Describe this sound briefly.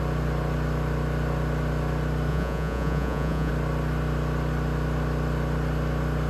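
Small engine powering a log trailer's hydraulic crane, running steadily under load as the crane works.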